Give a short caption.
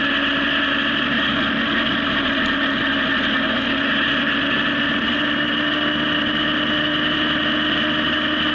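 Honda CB750 inline-four motorcycle engine running at a steady cruising speed, its note holding nearly level, heard from the bike itself.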